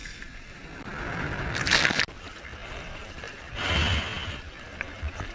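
Seawater sloshing and splashing right at the camera at water level. A louder rush of water builds about one and a half seconds in and cuts off abruptly, and a paddling splash comes about three and a half seconds in.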